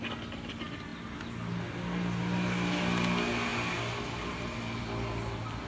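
A motor vehicle's engine running steadily off to one side. It grows louder about one and a half seconds in, then slowly fades, as if the vehicle is passing by.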